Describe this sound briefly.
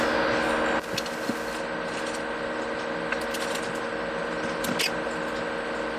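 Sparse small clicks and taps of through-hole resistors and their wire leads being handled on a desk, about a dozen in all and irregularly spaced, over a faint steady electrical hum.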